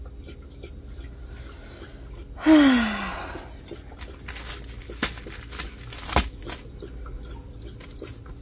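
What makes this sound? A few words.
dog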